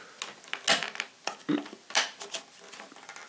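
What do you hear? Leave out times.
Stiff plastic clamshell blister pack being cut and pried apart by hand: crinkling, scraping and irregular sharp plastic clicks and snaps.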